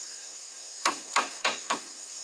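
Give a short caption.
Sharp blows of a hand tool on bamboo, coming in irregular bursts of a few to a dozen quick strikes with pauses between, over a steady high-pitched drone of insects.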